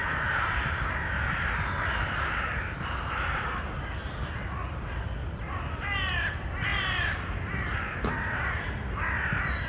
Gaudystraße, Prenzlauer Berg, Berlin, Deutschland - Gaudystraße, Berlin - crows
At 0'23 there's a moment when about 150 crows lift off from the trees simultaneously, unprovoked. You can hear the multitude of flaps, as they are flying over me, almost silently. [I used the Hi-MD-recorder Sony MZ-NH900 with external microphone Beyerdynamic MCE 82]